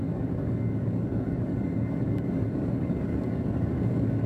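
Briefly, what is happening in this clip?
Boeing 737-800's CFM56-7B engines heard from inside the cabin over the wing during the takeoff roll: a steady rumble that grows louder as the plane gathers speed.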